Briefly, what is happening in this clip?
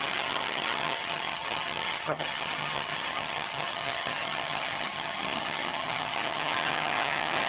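Large sawmill bandsaw running and cutting through an old pine beam, a steady hissing saw noise.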